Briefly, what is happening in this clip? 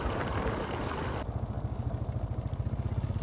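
ATV (four-wheeler) engine running as it is ridden over snow, with a steady low engine note that shifts in pitch several times as the speed changes.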